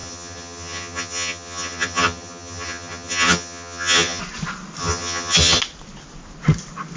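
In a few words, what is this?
wood chopping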